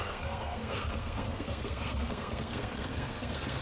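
HO scale model train running on KATO Unitrack: a pulsing low rumble with many light clicks, typical of wheels passing over rail joints, over a steady hiss.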